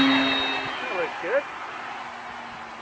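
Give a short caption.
Electric motor and propeller of a Flite Test Scout foam RC plane opening up to full throttle for takeoff.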